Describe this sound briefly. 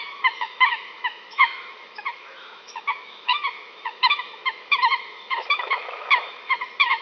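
Coots calling.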